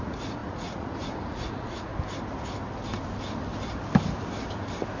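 Microplane rasp grater zesting a lime: a steady run of scraping strokes, about three a second, as the peel is drawn across the blade. One light click about three and a half seconds in.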